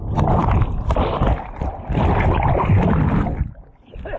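Sea water rushing and gurgling over a GoPro action camera as it is dragged under and along the surface. The rushing comes in loud surges and drops away briefly about four seconds in.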